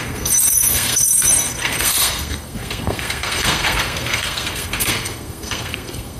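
A small Maltese dog's claws clicking on the floor as it trots and turns, with two short, loud high-pitched rasping sounds about half a second in.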